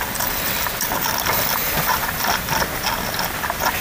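A goat drinking from a plastic tub: a run of faint, irregular slurps and small clicks.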